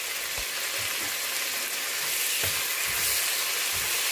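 Sliced onions and diced green pepper sizzling steadily in hot oil in a pot, with a few soft knocks as a spatula stirs them.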